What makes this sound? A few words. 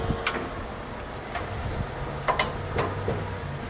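truck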